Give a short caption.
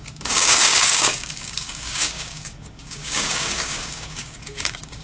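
Foil trading-card pack wrappers being crinkled and crumpled by hand, in irregular bursts.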